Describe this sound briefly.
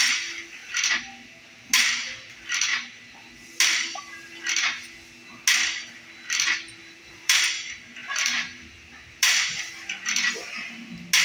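Reps of cable tricep pushdowns on a weight-stack machine.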